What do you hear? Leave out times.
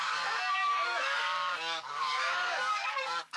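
Domestic geese honking loudly and without pause, many calls overlapping, mixed with the calls of other poultry crowding round to be fed.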